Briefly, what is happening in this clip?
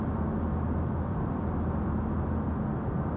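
Steady, unbroken noise of an Embraer ERJ-145's two Rolls-Royce AE 3007 turbofan engines and rushing air, heard from inside the aircraft in flight, with a low hum running under it.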